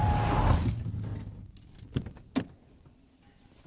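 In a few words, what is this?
car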